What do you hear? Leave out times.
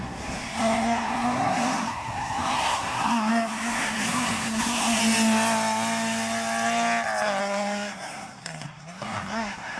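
Rally cars at full throttle passing one after another, engines revving high and dropping back between gear changes, with sudden cuts from one pass to the next.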